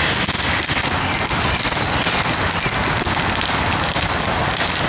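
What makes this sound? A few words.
fire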